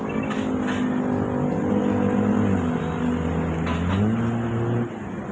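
A motor vehicle's engine accelerating, its pitch climbing in steps as it pulls away, over steady traffic noise; it cuts off abruptly about four and a half seconds in.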